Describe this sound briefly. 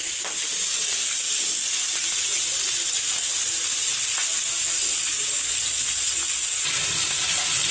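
Fish pieces shallow-frying in hot oil in a pan, a steady sizzle, with a few faint clicks.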